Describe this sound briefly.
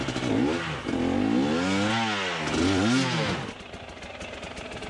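KTM enduro motorcycle engine revving unevenly and continuously.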